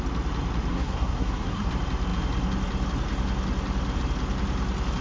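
2017 Chevy Silverado's 6.2-litre V8 idling steadily with the AC on and the newly fitted AC compressor engaged and running.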